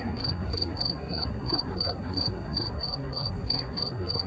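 A cricket chirping steadily, about three short high chirps a second, over the low hum of distant city traffic.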